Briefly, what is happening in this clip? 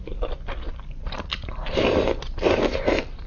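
Close-miked eating: chewing and biting into spicy noodles and fish cake.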